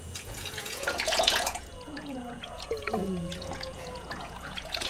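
Liquid splashing and dripping in a metal basin as a frame of candle wicks is dipped and lifted out of the melted wax. A louder splash comes about a second in, followed by scattered drips.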